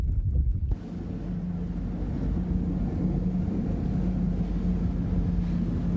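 Wind rumbling on the microphone for about a second, then a bass boat running across choppy water: a steady outboard engine drone under wind and water rush.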